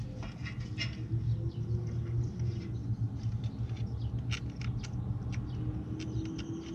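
Quarter-inch Matco indexable ratchet clicking in short, irregular runs as a bolt is worked. A steady low hum runs underneath.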